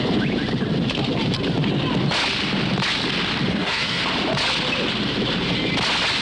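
Old film soundtrack of a chase scene: a loud, constant rush of noise with sharp cracks through it.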